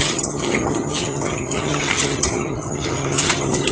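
Water sloshing and squishing as a hand stirs and rubs rice flakes in a steel pot to wash them, with small irregular splashes and clicks.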